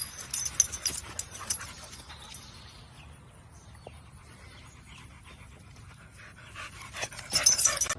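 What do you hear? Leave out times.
Two dogs play-fighting, with yips, barks and whimpers over scuffling.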